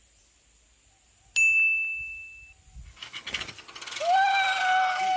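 A single bell-like ding about one and a half seconds in, ringing out for about a second. Then a rushing noise builds, and a loud whine sets in that slowly falls in pitch: a pulley carriage running down a wire cable.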